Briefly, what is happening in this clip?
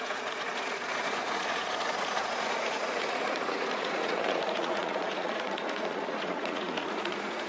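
H0 scale model train, a TE-109 diesel locomotive with passenger wagons, running along layout track: a steady running noise full of fine clicks of the wheels on the rails, starting suddenly and growing slightly louder.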